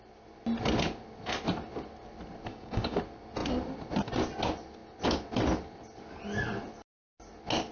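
Aluminium pressure cooker lid being fitted onto the pot and its handles brought together to lock it: a series of irregular metal clinks and knocks.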